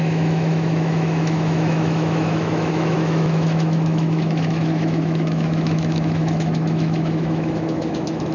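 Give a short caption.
New Holland 9090X olive harvester running while harvesting: a loud, steady engine-and-machinery drone with a strong low hum that dips briefly a few times.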